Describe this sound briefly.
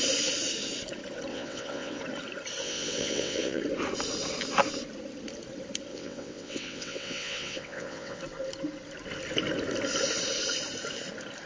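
A scuba diver breathing through a regulator underwater.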